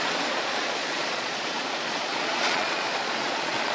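Small lake waves breaking and washing up on a pebbly shore, a steady surf noise.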